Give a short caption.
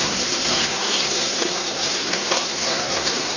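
Kitchen faucet running onto a whole pineapple in a stainless steel sink, the stream spattering off the fruit and its leaves as gloved hands turn it.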